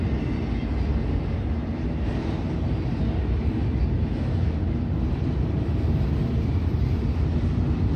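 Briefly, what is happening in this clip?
Freight train of enclosed autorack cars rolling past close by.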